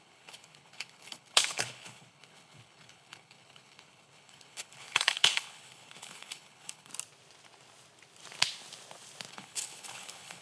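Dead branches being snapped off a tree by hand: loud sharp cracks about one and a half seconds in, near the middle and about eight and a half seconds in, among smaller crackles of twigs breaking.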